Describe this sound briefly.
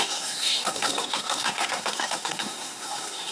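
Footsteps in sandals going quickly down concrete stairs.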